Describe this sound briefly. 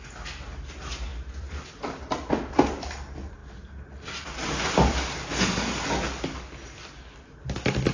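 Plastic food packaging being handled and put away in a kitchen: scattered knocks, clicks and crinkling.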